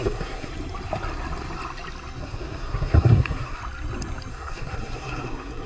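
Water sloshing and gurgling around the camera, with scattered small clicks and a louder low gurgle about three seconds in.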